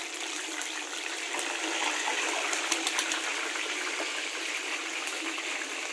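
Chicken pieces deep-frying in hot oil in a wok: a steady sizzle with small scattered crackles.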